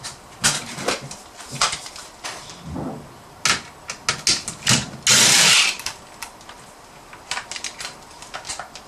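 Small clicks and taps of laptop parts and screws being handled, then an electric screwdriver runs for just under a second on a screw in the laptop's motherboard, a little past halfway, followed by a few light ticks.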